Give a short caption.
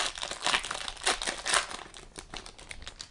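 Foil wrapper of an Upper Deck hockey card pack being torn open and crinkled by hand.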